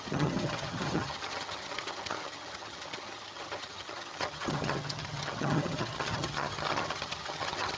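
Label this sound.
rain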